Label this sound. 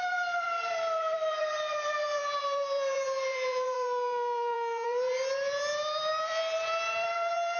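tornado siren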